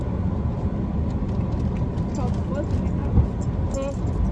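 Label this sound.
car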